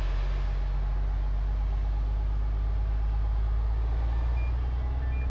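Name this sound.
truck engine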